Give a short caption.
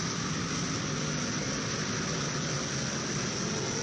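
A pack of about three dozen street stock cars racing on a short oval, their V8 engines at full throttle in one continuous, dense drone.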